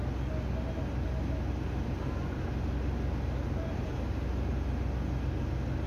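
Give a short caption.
Sand-dredging pump machinery running steadily, a loud low drone with a hiss of water over it, as wet sand is pumped out of a vessel's hold.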